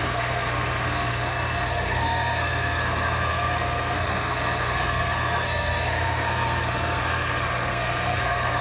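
Atomstack A10 Pro laser engraver running a job: a steady machine hum of its fans and drive motors, with faint motor tones that shift a little in pitch every few seconds as the laser head travels across the tile.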